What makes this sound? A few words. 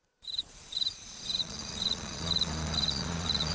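cricket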